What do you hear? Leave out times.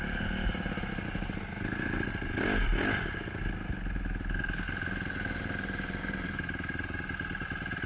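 Honda CRF150R's single-cylinder four-stroke engine under way, revs rising and falling over and over with the throttle, with clatter from the bike over rough ground.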